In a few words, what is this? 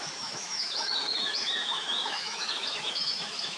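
songbird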